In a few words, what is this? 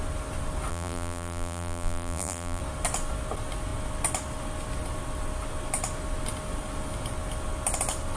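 computer mouse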